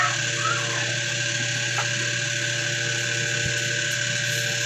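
Steady electrical hum with a faint whine, like a small motor or appliance running; a soft click about two seconds in.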